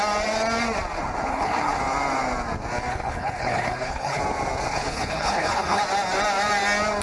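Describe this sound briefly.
100cc Parilla reed-valve two-stroke kart engine at racing speed, heard close up from the kart.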